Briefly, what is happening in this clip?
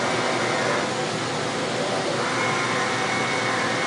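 Steady machine hum, with a few faint steady tones over an even whir.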